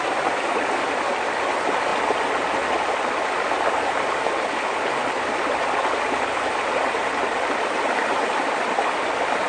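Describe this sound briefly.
Shallow, rocky mountain river flowing over and between stones: a steady, unbroken rush of running water.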